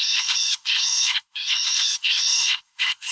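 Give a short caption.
Pied trillers (kapasan kemiri) calling noisily.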